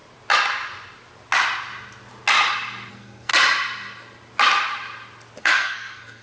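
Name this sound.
wood knock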